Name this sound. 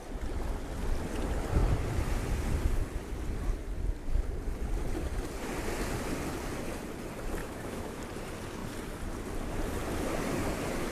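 wind and surf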